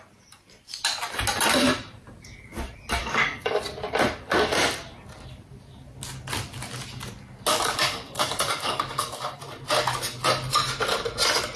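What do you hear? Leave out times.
Hard plastic parts of a Xiaomi Mi Smart Standing Fan 2 Lite being handled and fitted together: the grille pressed and turned against the fan head, giving irregular clicks, knocks and rattles.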